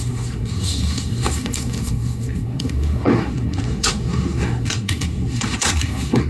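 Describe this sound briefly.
Trading cards and rigid plastic top loaders being handled on a table: scattered light clicks and short rustles, over a low steady hum.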